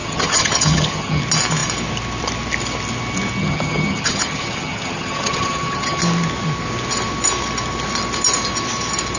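A puppy eating dry kibble from a metal bowl: irregular crunches of chewing and clinks of kibble against the bowl, coming in little clusters every second or two.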